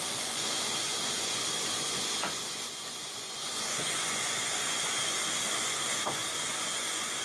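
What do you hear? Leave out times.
Large sawmill band saw running and sawing a log lengthwise.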